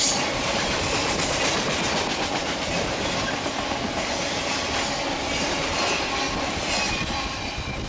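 Flatcars of a CSX maintenance-of-way train rolling past. Steel wheels clatter over the rail joints with a steady, loud rumble and occasional sharp clicks.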